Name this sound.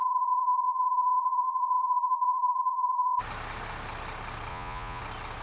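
test tone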